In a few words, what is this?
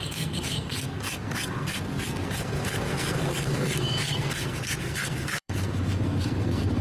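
fish scaling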